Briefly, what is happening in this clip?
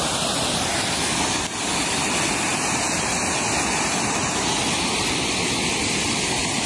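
Rain-swollen, muddy water rushing and churning at a brimming dam: a steady, loud rush of water.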